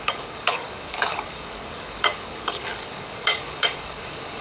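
Metal spoon stirring a thick minced crab-meat mixture in a ceramic bowl, clinking against the bowl about eight times at an irregular pace.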